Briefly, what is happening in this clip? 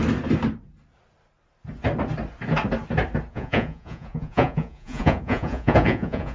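Hard plastic Argo track segments knocking and clattering as they are handled and fitted together: a few separate knocks.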